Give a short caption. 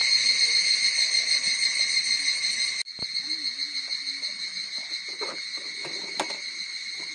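Insects chirring in a dense, steady chorus with a fast pulse, two high pitches held throughout. A few light clicks and taps sound now and then.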